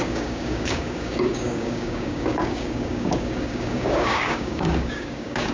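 Knocks and taps of a large fish and a filleting knife being handled on a plastic cutting board, with a short rustling slide just before the loudest thud about four and a half seconds in as the fish is flipped over, over a steady background hum.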